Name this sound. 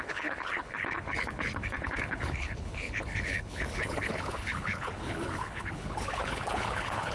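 duck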